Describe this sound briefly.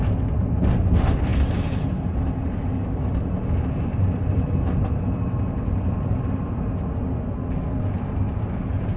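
Cabin sound of an Olectra K7 electric bus on the move.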